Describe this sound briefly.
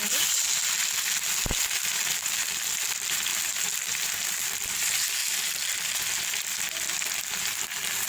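Marinated chicken pieces sizzling and crackling steadily as they shallow-fry in a little hot oil in a non-stick pan.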